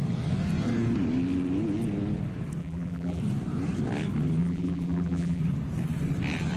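Motocross dirt bike engines revving hard and dropping off over and over, their pitch gliding up and down as the bikes take the jumps, with more than one bike heard at once.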